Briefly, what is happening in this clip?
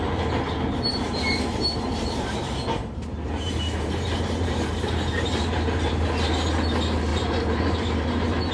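Shantui crawler bulldozer working: heavy diesel engine running steadily with the squealing and clanking of its steel tracks.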